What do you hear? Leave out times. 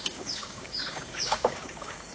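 Tropical forest ambience.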